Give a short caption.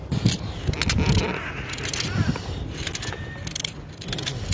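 Knife slicing raw carrots held in the hand: a run of crisp cutting snaps, with cut pieces dropping into a metal bowl.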